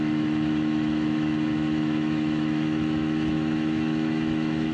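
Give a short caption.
Motorcycle engine running at a steady, unchanging speed while the bike is ridden, heard from on board.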